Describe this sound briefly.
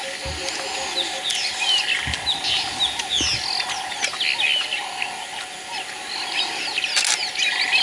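Wild bush birds chirping and calling over a fast, steady pulsing sound in the background.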